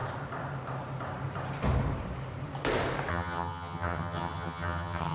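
Table tennis ball clicking off bats and table during a serve and rally, several clicks a second. A dull thump comes just before two seconds in, and the loudest, sharpest hit just under three seconds in.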